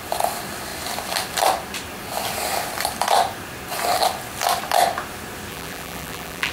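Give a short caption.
Hands scrunching and rubbing curly hair close to the microphone.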